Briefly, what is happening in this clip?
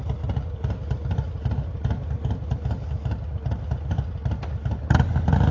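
Harley-Davidson Low Rider S's Stage 2 Milwaukee-Eight 117 V-twin running at low revs.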